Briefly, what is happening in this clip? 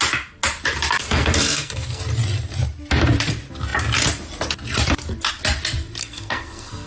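Tape and paper being handled, torn and peeled off a painted wooden cabinet door: an irregular run of crinkles, rips and small clicks.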